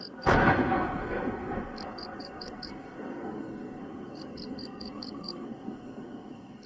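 Aerial firework shell launched from a mortar: one sharp, loud bang under half a second in, its echo rolling away over about a second, then only faint background noise while the shell climbs.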